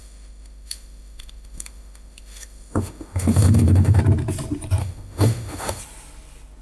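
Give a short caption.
LEGO plastic pieces being handled and pressed together: tread links and wheel hubs rattling and clicking, with several sharp snaps along the way.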